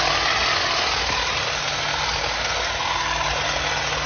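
Stihl HSA 25 cordless shrub shear fitted with its hedge-trimmer blade attachment, running with a steady hum as it trims along the face of a hedge.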